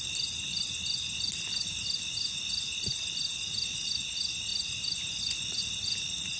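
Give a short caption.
A steady chorus of night insects, a high pulsing trill that keeps up throughout, with faint scattered crackles from a wood campfire.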